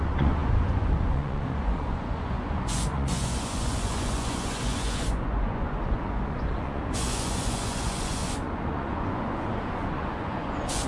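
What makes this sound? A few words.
spray gun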